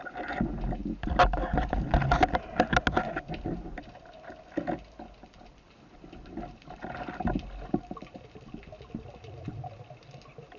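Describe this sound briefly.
Underwater sound of a freediver swimming down: muffled water rushing and gurgling in surges, with scattered sharp clicks and knocks.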